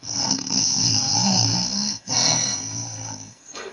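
A sleeping person snoring: one long snore of about two seconds, then a second, shorter one that tapers off.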